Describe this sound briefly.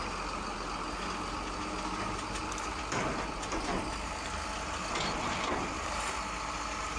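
Plastic toy wheel loader worked by hand, its bucket scraping sand and tipping it into a plastic toy dump truck.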